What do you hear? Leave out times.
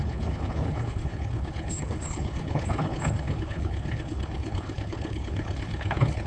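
Ruston Bucyrus 19-RB cable-operated face shovel working: its engine runs steadily under load, with sharp metallic knocks from the machinery.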